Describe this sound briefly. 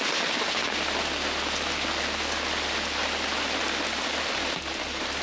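Steady rain falls throughout.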